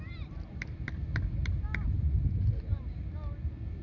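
Wind rumbling on the microphone at an outdoor soccer field, with faint distant shouts from players. About a second in come five sharp claps in quick succession, about three a second.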